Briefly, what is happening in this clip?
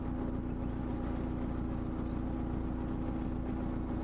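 Canal boat's inboard engine running steadily at low cruising speed, a constant even drone with no change in pitch.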